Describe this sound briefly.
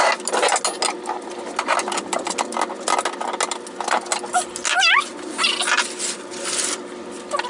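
Steel frame parts of an IKEA Vittsjö laptop table clinking, knocking and rattling irregularly as the legs and crossbars are handled and fitted together by hand, over a faint steady hum.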